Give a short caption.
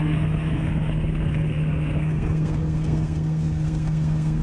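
Motorboat engine towing a tube.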